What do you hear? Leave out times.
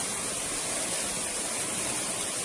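Shallow forest stream running over rocks and pebbles: a steady rush of water.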